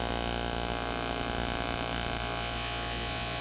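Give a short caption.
AC TIG welding arc on thin aluminum from an Everlast PowerTIG 255 EXT set to 80 amps and 60 Hz AC frequency: a steady, loud buzz.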